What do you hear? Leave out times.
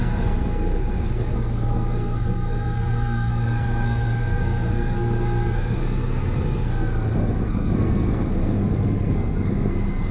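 Electric motor and propeller of a radio-controlled Carbon-Z Cessna 150 float plane running in flight, heard from a camera on board. The pitch steps up and down several times as the throttle changes.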